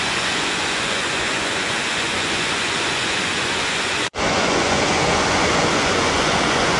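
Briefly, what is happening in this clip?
Steady rush of a small waterfall cascading over boulders into a shallow pool.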